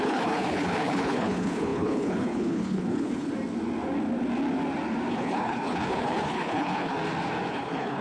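A field of wingless open-wheel dirt-track race cars running hard together, many engines at once with overlapping, wavering pitches in one steady, loud drone.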